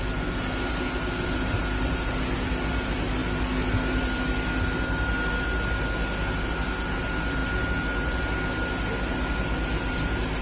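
Steady drone of fans and running machinery, with a thin steady whine and a lower hum held through it and a few light clicks.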